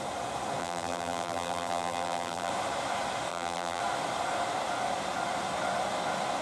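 KiHa 40 series diesel railcar's engine running steadily, an even hum with no change in pitch.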